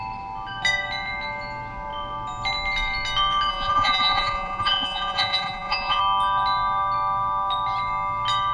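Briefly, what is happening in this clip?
Wind chime ringing.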